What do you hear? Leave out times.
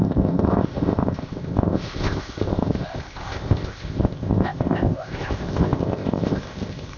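Wind noise on the microphone, with splashing from a swimmer kicking through lake water.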